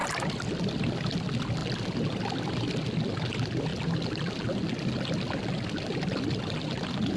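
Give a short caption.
Stream water running over rocks, a steady rush. Three brief louder bursts stand out.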